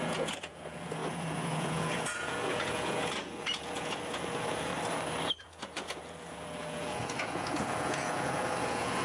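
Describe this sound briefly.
Clicks and knocks of the metal front panels of a DualBeam electron microscope cabinet being unlatched and swung open, over a steady mechanical hum of fans and air handling.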